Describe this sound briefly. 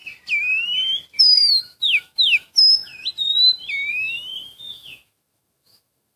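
Oriental magpie-robin singing: phrases of varied clear whistles and downslurred notes, broken by several short pauses.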